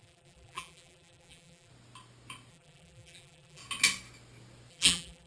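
Metal hand tools clicking and tapping against a Moen Posi-Temp shower valve as it is worked apart by hand: a few small scattered clicks, then two sharper knocks about three and a half and four and a half seconds in.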